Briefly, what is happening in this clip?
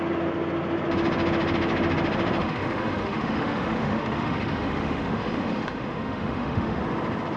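Mobile stone crushing and screening plant running: a steady, loud mechanical din of diesel engines, conveyors and vibrating screens.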